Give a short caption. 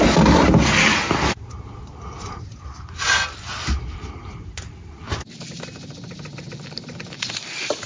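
Scattered metallic clicks, taps and clinks of hand tools and parts during work to pull a coolant pipe off a BMW N55 engine block.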